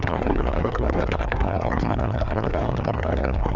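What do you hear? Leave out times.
Loud, steady wind rush buffeting the microphone of a bicycle's front-mounted camera while riding at race speed in a pack.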